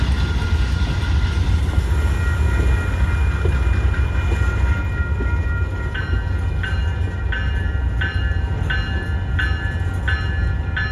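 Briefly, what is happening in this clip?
Diesel passenger train running by with a steady low rumble.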